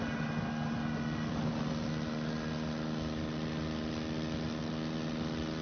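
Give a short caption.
Tractor diesel engine running steadily under load, pulling a trailer heavily loaded with sugarcane.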